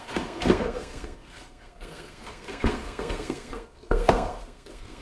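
Corrugated cardboard box flaps being opened and folded back by hand: cardboard scraping and rustling, with a few dull knocks, the loudest about four seconds in.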